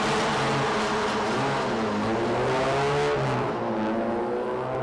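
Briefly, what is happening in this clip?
Toyota Yaris race car's loud modified exhaust.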